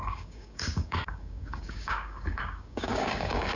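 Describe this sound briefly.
Unboxing handling sounds: a few sharp taps and knocks on the cardboard box and its paper insert.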